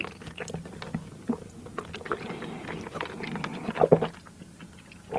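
Slurping brown-sugar bubble tea through a wide straw, then chewing the tapioca pearls with small wet clicks. A short throaty sound about four seconds in is the loudest moment.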